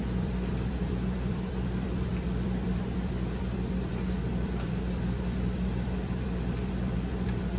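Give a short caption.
Steady low mechanical hum from a room appliance.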